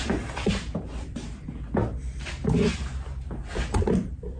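Footsteps on wooden floorboards: a few soft knocks and scuffs spread out, with a sharper click about four seconds in.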